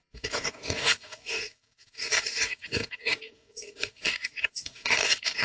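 Irregular scratchy crackling and rustling right against a clip-on microphone's foam windscreen, growing louder near the end.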